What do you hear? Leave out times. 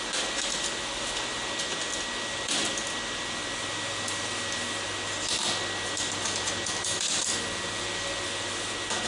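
Irregular clusters of small sharp clicks and taps as a screwdriver works screws out of a Dell Vostro 3550 laptop's plastic bottom case. Underneath runs a steady faint hum with a thin high tone.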